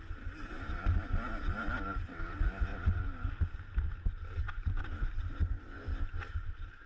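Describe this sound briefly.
Onboard sound of a KTM 125 EXC two-stroke enduro motorcycle being ridden hard, the engine revving up and down again and again through throttle and gear changes. Wind and bumps thump low on the helmet-mounted camera's microphone throughout.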